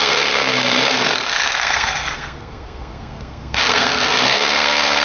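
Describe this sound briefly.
Electric drill boring into a plastered wall in two bursts.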